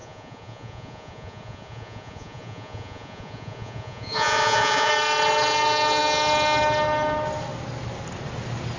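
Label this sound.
train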